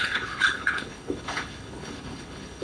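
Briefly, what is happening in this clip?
Spoons and a sauce bottle clinking against each other and against dishes: scattered light clicks and knocks.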